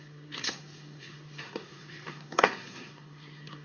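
A few scattered short clicks and taps, the two loudest about half a second in and past the middle, over a steady low electrical hum.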